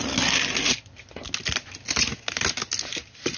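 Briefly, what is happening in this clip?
Box cutter slitting packing tape and plastic stretch wrap on a cardboard box.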